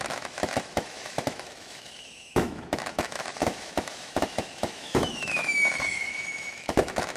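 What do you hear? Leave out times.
Ground fountain firework spraying sparks, giving a dense, irregular crackling with many sharp pops. A few short falling whistles come through at intervals.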